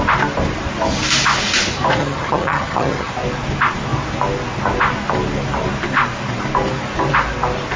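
Light ticking at a steady pace, about one tick a second, with fainter clicks between. About one and a half seconds in there is a short rustling scrape of plastic parts being handled at the printer's ink-tank unit.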